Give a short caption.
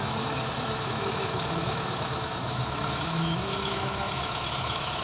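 Tractor diesel engine running steadily while working a hydraulic sugarcane grab loader.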